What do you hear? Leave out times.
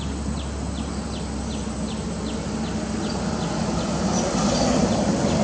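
Road traffic.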